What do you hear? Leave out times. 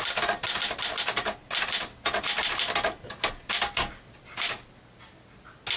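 Typing on a 1949 Moskva Model 2 manual portable typewriter: fast runs of sharp key and typebar clacks broken by short pauses.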